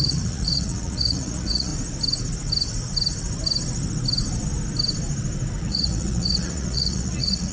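A cricket chirping steadily, about two short high chirps a second, over a steady low rumble.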